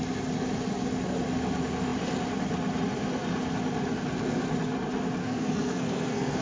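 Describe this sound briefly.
Camp Chef Pursuit pellet grill running at 375°F: its fan gives a steady mechanical hum with a constant drone.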